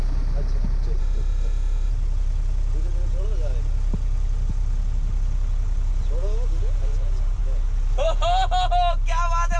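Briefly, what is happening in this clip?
Heavy goods truck's diesel engine running as it drives off in low gear, heard from inside the cab as a steady low drone. Short bursts of voices come over it.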